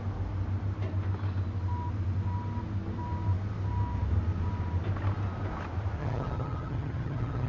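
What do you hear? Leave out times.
A truck's reversing alarm beeps at an even pace over a low, steady diesel engine rumble.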